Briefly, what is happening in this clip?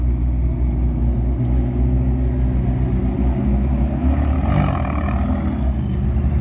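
McLaren twin-turbo V8 engines idling as the cars crawl past at walking pace, the revs rising and falling gently now and then.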